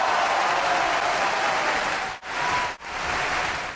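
A steady rushing noise with no clear pitch, dipping briefly twice near the end and cutting off suddenly.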